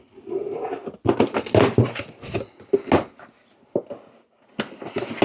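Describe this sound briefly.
Folding knife slitting the packing tape on a cardboard shipping box, and the cardboard flaps being pulled open.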